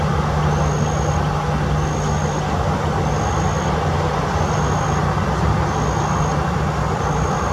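Boeing 737-800's CFM56 jet engines idling at a distance as the airliner sits on the runway: a steady low hum under a broad rushing noise. A short, high-pitched tone repeats about once a second over it.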